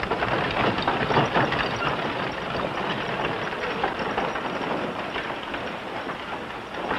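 Horses' hooves and a horse-drawn wagon clattering on a dirt street, a dense, rattling clatter that slowly grows quieter.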